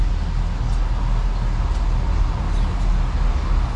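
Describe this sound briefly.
Steady low rumble of background noise.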